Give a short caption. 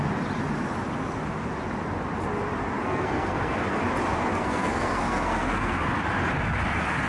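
Road traffic noise from cars on a main road, steady throughout, swelling a few times as individual cars go past.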